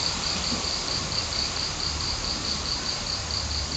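A cricket chirping faintly, an even, steady pulse of several chirps a second, over a low hum.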